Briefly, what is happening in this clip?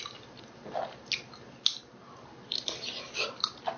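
Close-miked eating: continuous chewing and biting, with many short, wet clicks and smacks.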